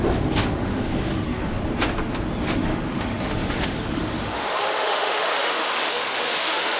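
Twin-turboprop airplane heard from inside the cockpit during landing: heavy engine and propeller noise with scattered rattles and knocks. About four and a half seconds in, the deep part drops away and a lighter, hissing turboprop sound carries on.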